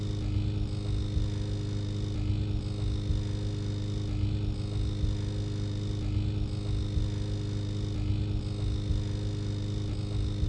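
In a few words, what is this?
hum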